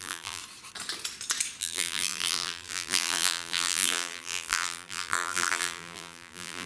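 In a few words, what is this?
broken glass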